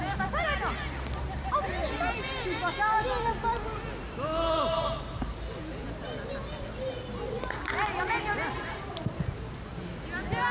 Pernambuco, Montevideo, Departamento de Montevideo, Uruguay - Montevideo - Uruguay - Stade du Cerro
Montevideo - Uruguay
Stade du quartier du Cerro
Entrainement de football - Ambiance